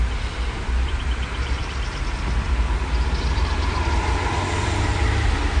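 Wind buffeting the camera's microphone: a steady low rumble that flickers in level.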